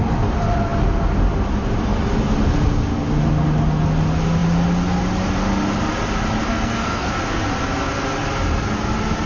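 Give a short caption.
BMW M240i Racing Cup car's turbocharged straight-six heard from inside the cockpit, its pitch rising under throttle, dropping away under braking and climbing again.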